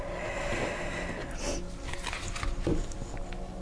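Tarot cards being handled on a tabletop: soft rustling of the deck with a few light taps, the clearest a little under three seconds in.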